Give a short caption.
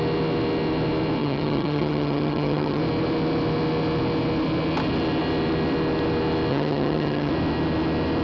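Airliner cabin noise: the engines and rushing air drone loudly and steadily during the climb after takeoff, with a strong steady hum among several fainter steady tones.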